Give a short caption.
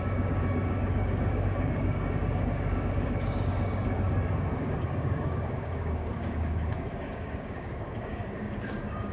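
Cabin noise of a Solaris Urbino 18 IV Hybrid articulated bus under way.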